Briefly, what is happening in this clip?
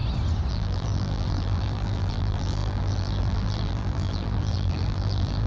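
Many small birds chirping continuously over a low, steady background rumble.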